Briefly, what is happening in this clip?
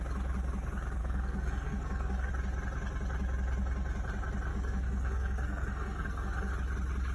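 Mercedes-Benz W123 200D's four-cylinder diesel engine running steadily, heard from inside the cabin.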